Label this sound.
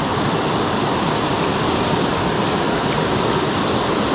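stream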